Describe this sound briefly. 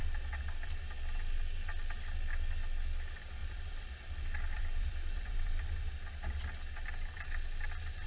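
Jarcrac Dual tracked forwarder driving loaded with pulpwood: its engine runs steadily with a deep low rumble, with rattles and clicks from the machine and load.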